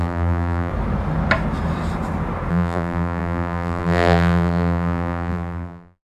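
A wooden storage box being handled on a wooden desk: one sharp click about a second in as the lid shuts, then a rubbing swell as the box slides on the desktop. A steady low hum lies underneath, and a piano comes in right at the end.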